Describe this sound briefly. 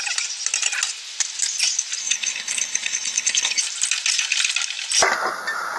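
Short metallic clinks and taps from a lug wrench working the lug nuts of a car wheel during a tyre change.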